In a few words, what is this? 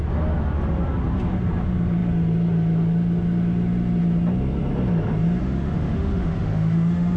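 car engine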